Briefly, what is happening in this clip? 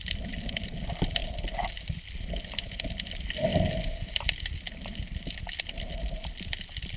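Seawater sloshing and muffled rumbling heard from underwater while snorkeling, with louder irregular surges now and then.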